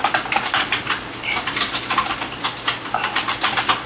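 Typing on a computer keyboard: an irregular run of key clicks, several a second, as a name is typed into a text box.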